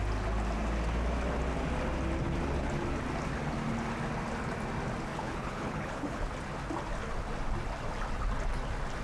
Utena, Lithuania, under the bridge
27 July, 12:20